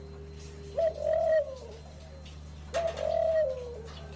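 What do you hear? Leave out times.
Barbary doves (puter) cooing.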